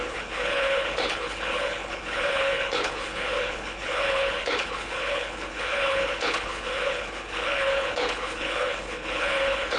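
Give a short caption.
Small electric motor of a kinetic sculpture running with a light, wavering hum, swinging a plastic strip across a paper sheet on a wooden board.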